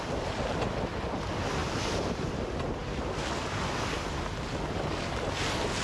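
Wind buffeting the microphone over the rush and wash of waves along a sailing boat's hull as it sails, the water noise swelling briefly now and then.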